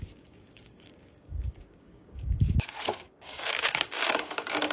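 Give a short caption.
A rigid plastic lid being fitted onto a cup-ramen bowl and pressed down around the rim: a couple of soft thumps.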